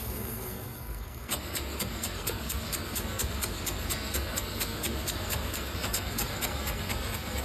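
Chef's knife chopping fresh coriander leaves on a bamboo cutting board: a fast, even run of knocks, about four a second, starting about one and a half seconds in. Before that, a pot of rasam boiling on the gas stove gives a steady hiss with a low hum.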